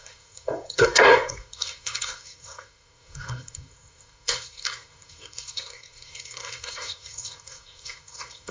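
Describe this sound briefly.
Soft wet squelching and dripping of hands rubbing a thick yogurt-paprika marinade into a raw chicken in a baking tray, broken by three louder knocks and a few smaller ones spread through.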